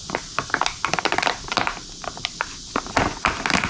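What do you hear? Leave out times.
Thin clear plastic packaging bags crinkling and crackling in irregular sharp bursts as they are handled and slit open with an X-Acto hobby knife.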